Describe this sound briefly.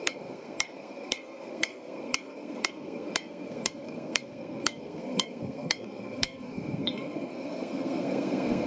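Hand hammer striking hot steel on an anvil.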